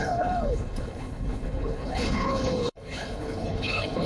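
High-pitched children's voices calling out in short, sliding tones over a steady background hum. The sound cuts out for an instant about three seconds in.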